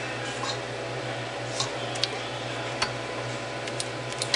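A steady low background hum with a few light clicks and taps as a hand works at the stainless-steel bowl of a stand mixer full of batter.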